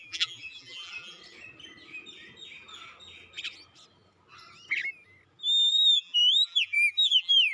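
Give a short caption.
Oriental magpie-robin singing.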